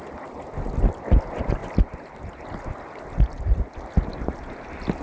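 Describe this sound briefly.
Spring meltwater brook running through a channel in snow and ice, a steady rushing gurgle with sharp pops of water now and then.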